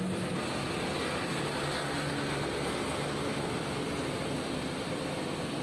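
Steady ambient din in a street-side noodle shop: a continuous rumbling noise like road traffic, with no distinct events.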